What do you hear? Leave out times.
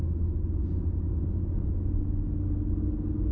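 Inside-the-cab sound of a vehicle pulling away and driving along a road: a deep, steady rumble of engine and tyres.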